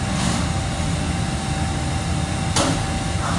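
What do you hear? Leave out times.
Steady low mechanical drone of commercial kitchen machinery with a faint steady whine, broken by a few sharp clinks and knocks of utensils.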